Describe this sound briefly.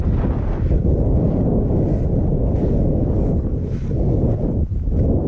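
Wind buffeting a helmet-mounted GoPro's microphone, a loud low rumble that rises and falls, while skiing slowly over snow.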